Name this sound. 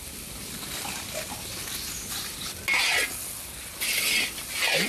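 spatula stirring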